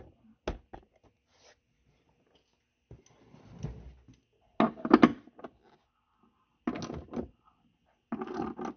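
Tool clicking and clunking on a Lincoln Town Car's door striker bolt as it is loosened and repositioned to adjust the door's closing. A few sharp clicks come first, then bursts of metallic clunks and rattles, the loudest about four and a half seconds in.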